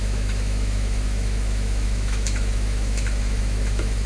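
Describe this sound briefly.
Steady low electrical hum.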